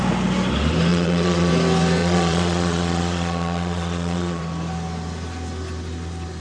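Mini skid steer engine running steadily, its low note changing about half a second in, then gradually fading.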